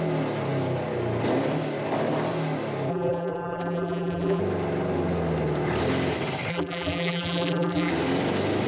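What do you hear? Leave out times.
A small pickup's engine runs on red aerosol spray paint sprayed into its intake while the truck is driven on a chassis dyno.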